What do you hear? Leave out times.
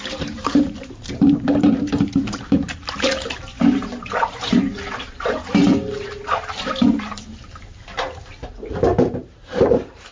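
Sprouted-wheat malt mash knocked and scraped out of an enamel bowl into a metal pot, many clattering knocks with a ringing metallic tone.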